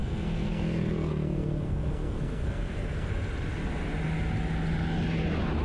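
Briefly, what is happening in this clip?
Steady wind and road rumble from riding a bicycle along a road.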